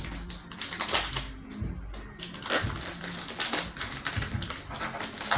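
A biscuit pack's wrapping being handled and picked at with the fingers to open it, giving irregular crackles and clicks.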